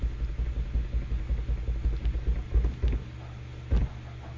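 Computer keyboard keys pressed in quick succession, a rapid run of small clicks over a low steady hum, with a single heavier key knock near the end.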